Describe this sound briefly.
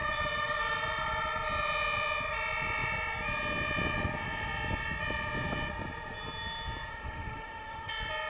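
Several fire engines' two-tone sirens sounding at once, their alternating tones overlapping out of step.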